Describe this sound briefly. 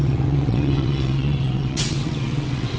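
Steady low mechanical hum.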